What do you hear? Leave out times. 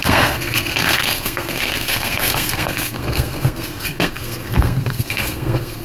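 Fingers crumbling and sifting damp gym chalk and cornstarch powder: soft, irregular crunching and crackling as small crispy chunks break and the powder rubs and falls through the fingers.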